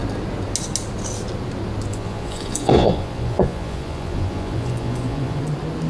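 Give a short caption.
Handling clicks of a steel ruler tapping against a titanium hammer head.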